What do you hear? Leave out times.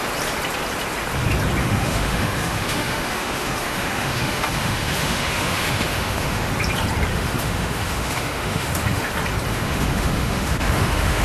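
Heavy rain falling with a steady hiss.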